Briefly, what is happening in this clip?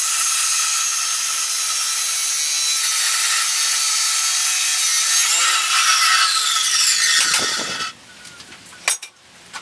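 Abrasive chop saw cutting 2x2 square steel tubing.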